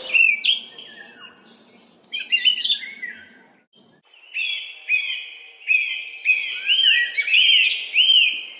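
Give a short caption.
Songbirds singing.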